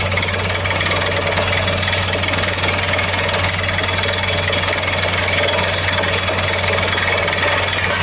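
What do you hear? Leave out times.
Borewell drilling rig at work: its engine running steadily under the rapid rattle of the percussive drill hammer, with compressed air blasting cuttings out of the borehole.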